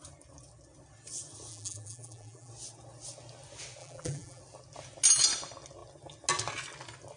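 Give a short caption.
A spoon stirring lamb in broth in a stainless steel stockpot, clinking and scraping against the pot.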